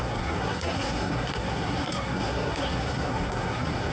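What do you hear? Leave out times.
Close-up chewing of a deep-fried Oreo, with scattered small mouth clicks over a steady low hum.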